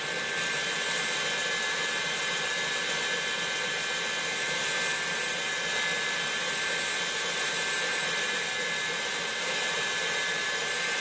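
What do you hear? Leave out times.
KitchenAid Heavy Duty stand mixer running steadily at high speed, its motor and gears giving a constant high whine as the wire whip beats egg whites into meringue in a stainless steel bowl.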